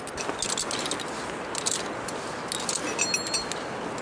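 Climbing carabiners and quickdraws on a harness gear rack clinking and jingling in short scattered rattles as a seconding climber moves up and cleans the pitch, with a brief ringing clink of metal a little after three seconds, over a steady hiss.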